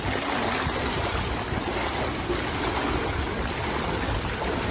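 Floodwater sloshing and splashing steadily around the legs of several people wading knee-deep through it.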